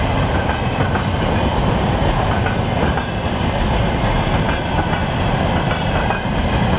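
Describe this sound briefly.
Freight train of empty flatcars rolling past, its wheels running steadily over the rails.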